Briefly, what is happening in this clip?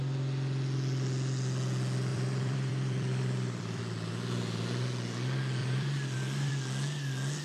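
John Deere pulling tractor's diesel engine running hard under load as it drags a weight-transfer sled.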